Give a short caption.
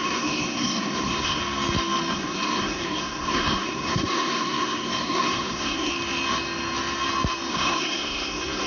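DeWalt DCS393 20V cordless circular saw cutting through a plywood sheet: a steady motor whine over a hissing cut, with scattered knocks.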